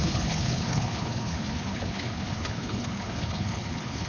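Gizzard and spring onions frying in oil and butter in a steel pot on a gas hob: a steady low rumble under a hiss, with a few faint crackles.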